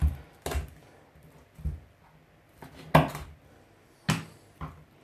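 Kitchen knife knocking against a wooden cutting board while cutting up a raw chicken: about six short, sharp knocks, the loudest a little past two and a half seconds in.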